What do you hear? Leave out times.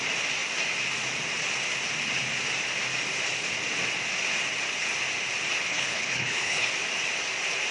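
Heavy rain falling on a carport roof and pouring off its edge, a steady hiss.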